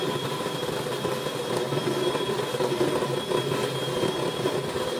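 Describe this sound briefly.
Cordless drill spinning a deburring bit in a freshly drilled hole in a heavy-duty steel enclosure. The motor whines steadily while the bit scrapes the metal edge.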